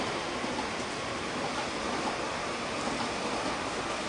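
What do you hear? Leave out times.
Steady rain hiss mixed with an MTR East Rail Line electric multiple-unit train running along the wet tracks, with a faint hum from the train.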